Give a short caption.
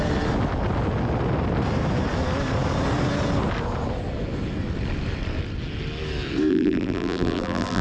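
1991 Yamaha WR250 two-stroke single-cylinder engine under race throttle, its pitch rising and falling continuously with throttle and gear changes.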